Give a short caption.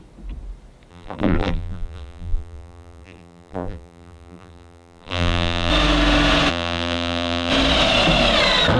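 Power drill driving screws into deck boards.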